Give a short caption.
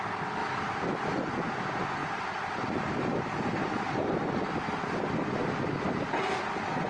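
Liebherr A900C wheeled excavator's diesel engine running under load with a steady hydraulic whine as the boom and arm are worked.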